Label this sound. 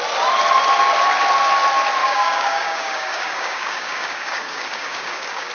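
audience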